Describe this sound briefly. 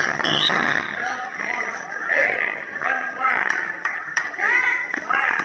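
Basketball game in an echoing gym: a ball bouncing on the hardwood floor, sneakers squeaking, and players and spectators calling out over one another.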